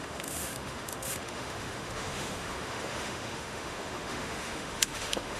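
Steady rush of strong wind and sea surf, with a couple of short clicks about four and a half seconds in.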